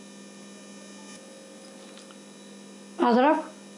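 A steady electrical hum at a low level, with one word spoken a little over three seconds in.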